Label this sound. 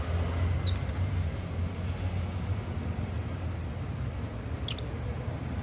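lovebird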